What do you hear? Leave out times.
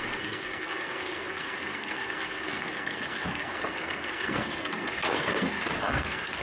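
Streams of water drops from a Kelvin water dropper falling into foil pie dishes, a steady hiss.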